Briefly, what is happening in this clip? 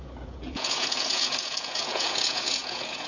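Coffee beans poured and rattling, with clicks and knocks from handling the grinder hopper and jars.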